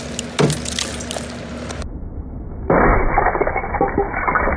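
Glaze ice on a go-kart being broken off with a brick: sharp cracks of ice in the first second, then about three seconds in a heavier blow and a long crackle of ice shattering and pieces scattering.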